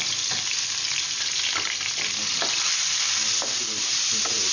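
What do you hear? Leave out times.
Marinated mutton liver, kidney and heart pieces dropping into hot cooking oil and frying.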